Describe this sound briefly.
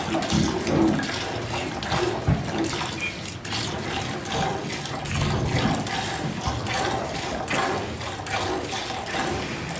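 Milk squirting in quick streams from a cow's teats into a steel pail partly full of foamy milk, as the cow is milked by hand.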